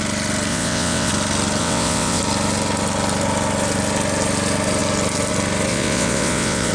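A steady engine-like drone with a constant hiss over it.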